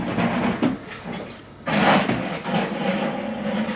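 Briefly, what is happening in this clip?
Electric scaffold hoist winching a wheelbarrow of rubble upward: the motor hums steadily while the barrow and hoist frame clank and rattle repeatedly.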